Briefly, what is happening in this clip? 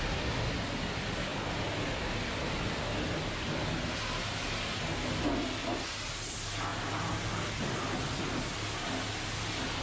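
Coin-operated self-serve pressure washer wand spraying a steady hissing jet of water against the lower body and wheel of a pickup truck, blasting off road salt and grime, with a steady low hum underneath.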